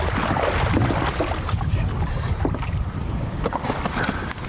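Steady wind rumbling on the microphone in an open boat on choppy water, with a few short sharp clicks and knocks about two and a half seconds in and near the end.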